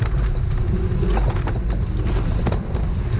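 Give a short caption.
Fiat 500 race car's engine running hard on track, heard from inside the cabin with road and wind noise.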